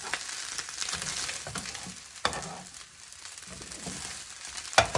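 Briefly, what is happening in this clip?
Beaten eggs sizzling in a hot nonstick frying pan as they are stirred and scrambled with a spatula, with a few sharp knocks of the spatula against the pan.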